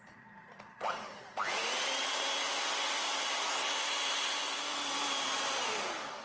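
Electric hand mixer beating eggs and sugar in a plastic bowl. A short burst about half a second in, then the motor whines up to speed, runs steadily for about four seconds, and spins down near the end.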